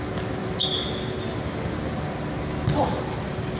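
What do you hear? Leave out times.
Futsal ball kicked on an indoor pitch.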